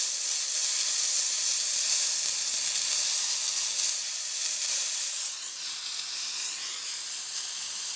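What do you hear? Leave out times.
Steam jetting from the nozzle of a McCulloch handheld steam cleaner.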